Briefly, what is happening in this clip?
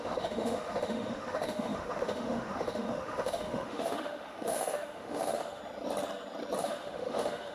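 Orpat electric hand mixer running steadily as its twin beaters whip cream in a glass bowl towards stiff peaks.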